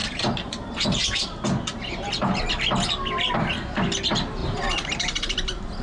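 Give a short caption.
A flock of budgerigars chattering, a steady stream of short chirps, squawks and warbling calls.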